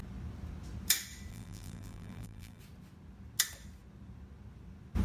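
Two sharp metallic clinks about two and a half seconds apart, each with a brief ring, and a few faint ticks between them: hand tools on the cylinder head bolts of a Harley-Davidson Shovelhead engine as they are loosened.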